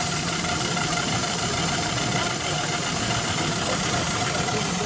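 2-inch scale Ransomes compound live-steam traction engine running under way, its steam hissing steadily along with the mechanical running of the engine.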